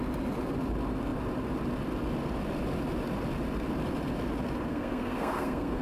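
Steady engine and road noise of a car heard from inside its cabin while driving. A brief rushing swell comes near the end as an oncoming car passes.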